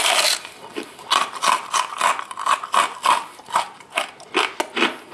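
A person biting into a thin, crisp, burnt pizza crust with a loud crunch, then chewing it open-mouthed in short crunches two or three times a second.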